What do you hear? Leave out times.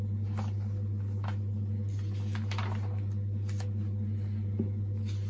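Glossy paper pages of a Panini sticker album being turned and brushed by hand.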